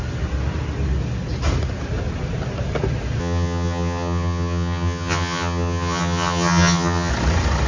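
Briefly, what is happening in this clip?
Hyundai Santa Fe engine idling steadily.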